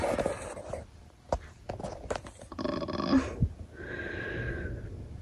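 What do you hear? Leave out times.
Soft breathy sounds, nervous sighs or whispered breaths.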